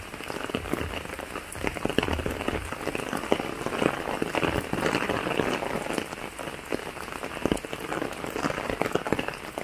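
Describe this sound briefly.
Steady rain falling, a dense even hiss of drops with many small close ticks, with no let-up.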